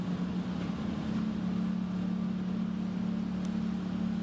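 A tram's low-voltage motor-generator set, a small DC motor spinning a generator that charges the 24-volt battery, running with a deep, steady rumbling hum while the tram stands still.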